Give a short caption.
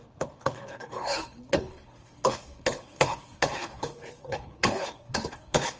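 A metal spatula clinking and scraping against a metal cooking pot while stirring garlic and ginger in oil.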